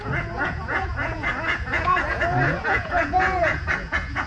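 A flock of flamingos honking, many short calls overlapping.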